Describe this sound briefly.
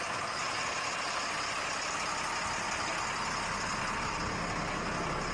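The Caterpillar 3116 six-cylinder turbo diesel of a 1996 Stewart & Stevenson M1078 LMTV army truck idling steadily.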